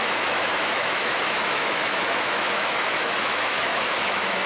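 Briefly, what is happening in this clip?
Blowing-out oil or gas well at a drilling rig: a steady, unbroken rush of gas jetting out under high pressure.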